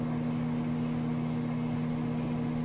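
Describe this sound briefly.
Microwave oven running: a steady hum that does not change.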